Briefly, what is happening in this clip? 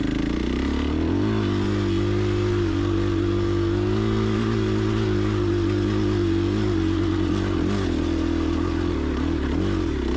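Single-cylinder four-stroke engine of a KTM 500 XCF-W dirt bike under way on a trail, its pitch rising and falling repeatedly.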